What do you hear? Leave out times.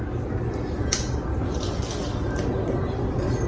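A metal fork clicking against a ceramic dinner plate a few times as food is picked up and eaten. A steady low rumble runs underneath.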